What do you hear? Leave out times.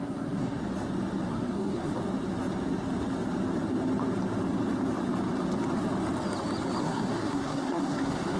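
Diesel engines of heavy dump trucks running at low speed as they drive past over a rough dirt road, a steady low rumble that grows a little louder as a Sinotruk HOWO tipper draws close.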